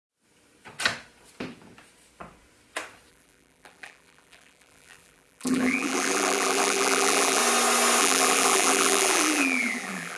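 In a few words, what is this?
vacuum cleaner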